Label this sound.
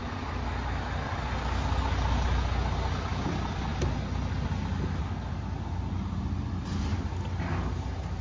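truck engine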